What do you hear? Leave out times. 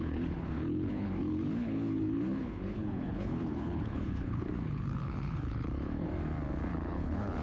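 Motocross bike engine running hard under race conditions, its revs rising and falling over and over as the throttle opens and closes.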